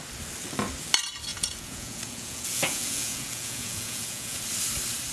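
Raw T-bone steak sizzling as it is laid on the hot grate of a charcoal kettle grill, the sizzle getting louder about two and a half seconds in. A few sharp clicks of metal tongs come in the first second and a half.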